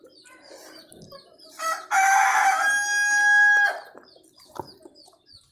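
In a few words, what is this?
rooster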